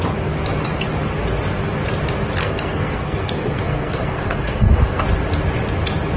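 Chopsticks clicking against porcelain rice bowls during a meal: scattered light ticks over a steady background hiss, with one low thump a little past halfway.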